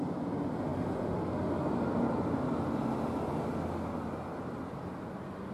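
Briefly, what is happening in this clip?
Jet airliner engines on the runway.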